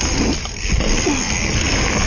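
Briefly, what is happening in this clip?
Mountain bike descending a dirt trail, heard from a handlebar-mounted camera.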